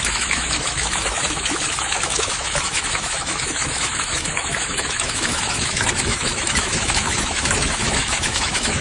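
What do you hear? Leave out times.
Water pouring and splashing steadily from a fire-and-water fountain, falling streams of water with flames burning along them.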